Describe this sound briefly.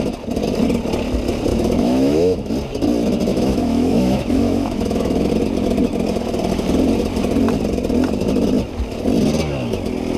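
Orange KTM enduro dirt bike's engine revving up and down over and over under a helmet camera as it claws over rocks, with clattering from the bike on the stones.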